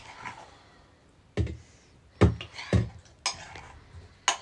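A metal serving spoon clinking against a stainless steel bowl and plates as curry is dished out: about five sharp clinks and knocks, irregularly spaced.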